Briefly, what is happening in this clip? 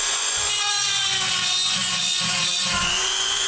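Electric rotary chainsaw sharpener, a Dremel-style tool with a 7/32-inch grinding stone, running with a steady high whine. Its pitch dips briefly, again and again, as the stone loads up grinding into one chain tooth after another.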